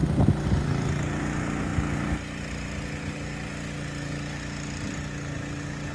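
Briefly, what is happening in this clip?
An engine running steadily, a low even hum.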